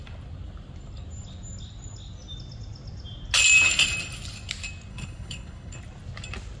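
Disc golf basket's metal chains and cage jangling as a disc strikes or drops into it, a sharp clatter about a third of the way in that dies away within half a second, with a smaller clink near the end. Faint bird chirps before it.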